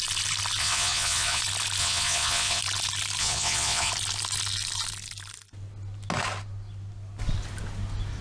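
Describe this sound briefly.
Water pouring and trickling, with splashing as peeled onions and carrots are moved by hand in a bowl of water. A few sharp knocks stand out over it.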